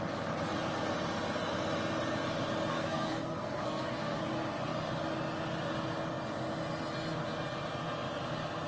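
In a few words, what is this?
truck engine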